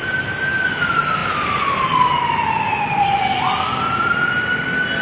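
Patrol vehicle's siren wailing over road traffic: a high held tone that slides slowly down for about two and a half seconds, then jumps quickly back up and holds high again. The wail is what he first took for an ambulance.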